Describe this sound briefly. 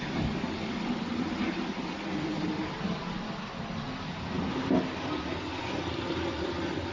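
Newly installed toilet flushing: a steady rush of water through the bowl as the cistern refills.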